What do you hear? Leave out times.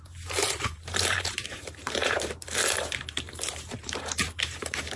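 Hands squeezing and kneading slime in a bowl, giving dense runs of wet crackles and pops close to the microphone.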